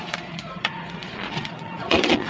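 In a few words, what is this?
kitchenware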